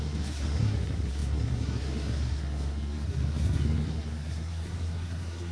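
Low, steady rumble of nearby motor-vehicle traffic, with an engine hum that grows a little louder near the end.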